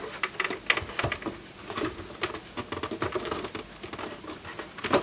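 Plastic back casing of an oscilloscope being worked loose and lifted off by hand: scattered, irregular clicks and scrapes of plastic against plastic.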